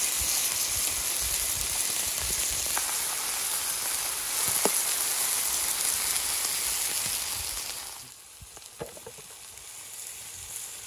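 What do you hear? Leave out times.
Potato and tomato slices and lamb fat sizzling and frying on a hot stone slab.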